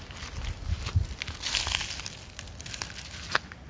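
Dry leaf litter crackling and rustling in scattered small snaps, with low bumps from the microphone being handled.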